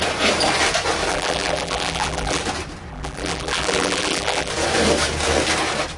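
Inflated latex 260 modelling balloons squeaking and rubbing against each other as a balloon monkey is twisted and handled, with a brief lull about two and a half seconds in.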